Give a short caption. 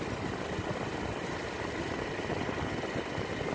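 Motorcycle engine running steadily while riding along.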